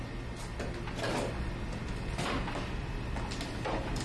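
Three short scraping knocks about a second and a half apart, from plastic and metal parts being handled while a car's tail light and rear trim are taken off, over a steady low hum.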